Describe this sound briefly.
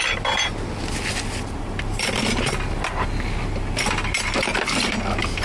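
Scraping and clattering of dishes and cookware being handled and a frying pan being wiped out, in short irregular bursts over a steady low hum.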